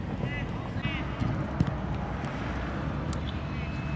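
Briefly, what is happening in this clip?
Wind buffeting the microphone over the background voices of players on the pitch.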